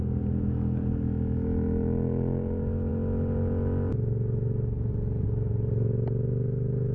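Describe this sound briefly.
Yamaha MT motorcycle engine running under way at road speed, with wind rush.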